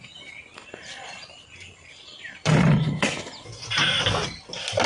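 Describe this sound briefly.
Clicks, knocks and rattles of a JCB 3DX backhoe loader's cab door latch and handle being worked and an operator climbing into the cab.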